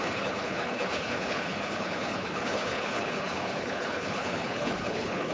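Leigh Spinners Mill's twin tandem compound steam engine running steadily, a continuous mechanical noise in the engine house.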